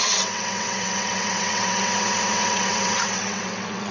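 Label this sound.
wood lathe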